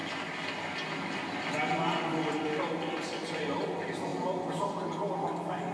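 Indistinct background voices and rink ambience from a speed-skating television broadcast, heard through a TV set's speaker, with a low steady hum underneath.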